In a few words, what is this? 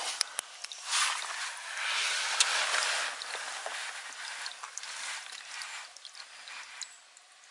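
water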